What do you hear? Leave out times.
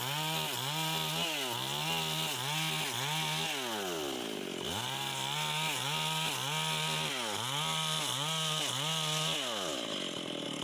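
Stihl MS 382 two-stroke chainsaw ripping lengthwise along a plank at high revs.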